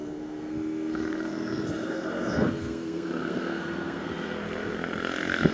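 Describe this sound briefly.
An E657 series electric limited express train pulling away slowly, its traction motors giving a whine of several tones that rise gradually as it gathers speed, with a higher hum above them.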